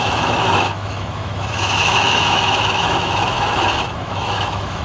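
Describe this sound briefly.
Flat scraping tool cutting a wooden blank spinning on a wood lathe.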